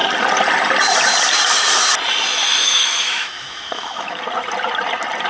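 Scuba diver breathing through a regulator underwater: two loud hissing rushes of exhaled bubbles, about a second apart, then a quieter water hiss.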